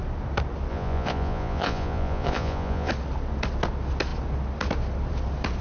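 Footsteps of two people walking on a hard floor: a dozen or so sharp steps, about two a second, some falling close together, over a faint low hum.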